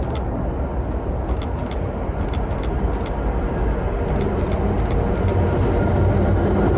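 Class 66 two-stroke V12 diesel locomotive approaching at the head of a biomass hopper train, its low rumble growing steadily louder as it nears.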